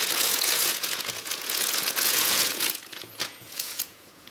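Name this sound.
plastic bag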